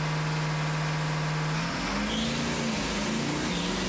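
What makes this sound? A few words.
truck engine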